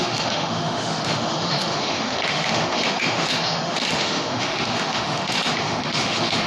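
Thin plastic food bag crinkling and rustling as it is handled in the hands, with irregular sharp crackles.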